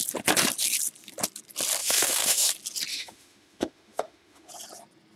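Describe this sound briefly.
Plastic shrink wrap being torn off and crinkled, and cardboard card boxes being opened and handled.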